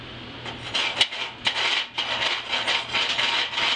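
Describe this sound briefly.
Pointed steel slag pick scraping and chipping flux-core slag out of a root-pass weld in a steel V-groove.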